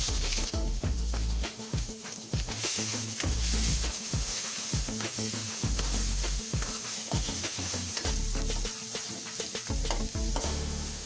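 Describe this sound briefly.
Diced pork lung sizzling in hot oil in a metal wok.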